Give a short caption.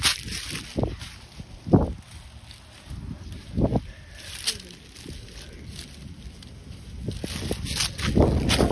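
A handheld phone being jostled as it swings about: irregular low thumps and rustling.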